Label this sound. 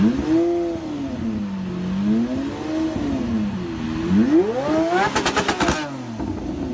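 car engine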